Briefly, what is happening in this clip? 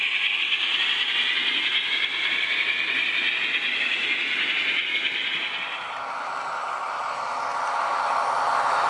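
Model railway steam train with its carriages running past, its wheels rattling over the track.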